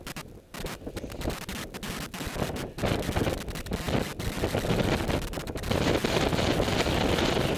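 Wind buffeting the camera's microphone, mixed with irregular scraping and rubbing from movement against the camera and gear. It gets louder about five and a half seconds in.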